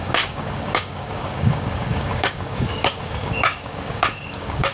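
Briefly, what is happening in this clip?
A bamboo mallet knocking on the tops of split-bamboo slats, driving them into the soil.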